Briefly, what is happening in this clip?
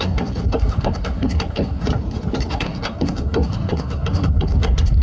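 Light, irregular metal clicks and ticks as bolts are threaded in by hand on a brake air deflector bracket, the plate shifting against the lower control arm.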